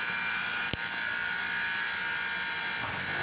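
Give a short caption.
Steam locomotive No. 400 standing idle, giving off a steady hiss of escaping steam.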